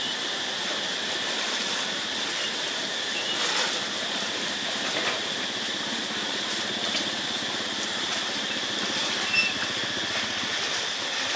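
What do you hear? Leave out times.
Steady high-pitched insect drone of a forest, with a few short bird chirps and occasional soft clicks over it.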